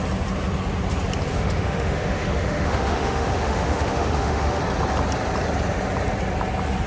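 Steady low rumble of vehicle engines idling in a service-area car park, with a constant hum under it. A higher steady hum joins about two and a half seconds in.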